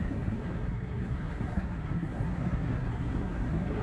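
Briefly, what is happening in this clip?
Steady low rumble of a car driving at highway speed, heard from inside the cabin: tyre and road noise with the engine underneath.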